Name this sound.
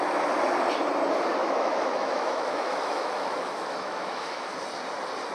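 lorry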